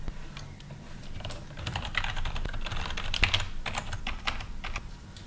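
Computer keyboard being typed on, scattered key clicks with a quick run of presses in the middle.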